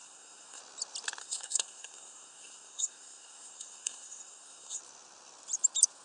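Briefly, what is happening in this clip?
Great tits pecking at peanuts through a mesh net feeder.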